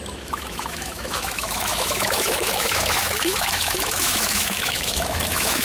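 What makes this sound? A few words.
pouring water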